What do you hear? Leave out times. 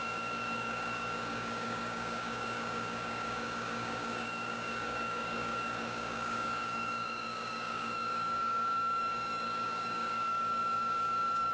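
Electric drive motor and generator rotor of a bench test rig spinning steadily.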